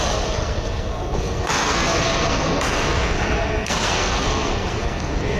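Badminton rackets striking a shuttlecock in a doubles rally: four sharp hits about a second apart, each followed by a short echo in the hall, over a steady low background hum.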